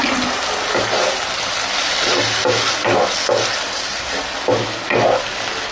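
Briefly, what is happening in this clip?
Thick onion-tomato masala sizzling in a non-stick wok while a wooden spatula stirs it, with scattered sharp knocks of the spatula against the pan.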